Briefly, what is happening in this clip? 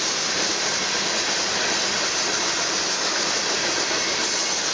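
Freight train of covered hopper cars rolling past at a grade crossing: a loud, steady rumble and rattle of steel wheels on the rails.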